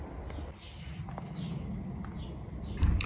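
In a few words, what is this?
taps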